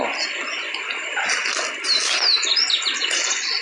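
Birds chirping faintly, a few short calls and quick falling whistled notes about halfway through, over a steady high-pitched background hiss.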